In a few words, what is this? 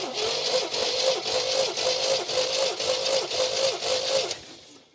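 engine cranking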